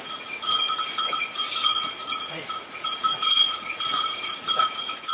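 Small bells jingling on and off, several high ringing tones that come and go irregularly.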